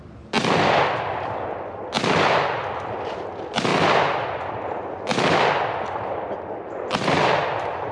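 Shotgun fired five times in quick succession, about one and a half to two seconds apart, each shot trailing off for about a second afterwards.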